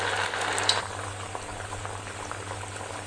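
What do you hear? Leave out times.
Breaded cutlets deep-frying in hot oil in a kadai, just after being put in.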